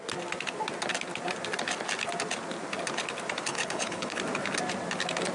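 Typing on a computer keyboard: rapid, irregular key clicks, several a second.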